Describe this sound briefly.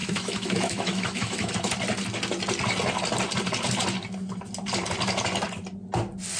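Crinkling of a plastic carrier bag and aluminium foil being handled over a steady low hum, with a few sharp knocks.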